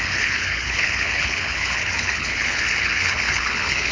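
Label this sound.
toy train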